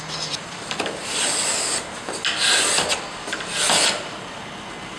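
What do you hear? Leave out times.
Pencil scratching across plasterboard along the edge of a PVC chamfer bead, scribing a cut line in several short strokes.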